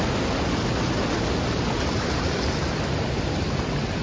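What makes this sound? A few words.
weir water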